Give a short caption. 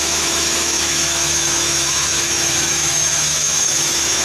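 Radio-controlled Align T-Rex helicopter running with a high steady whine.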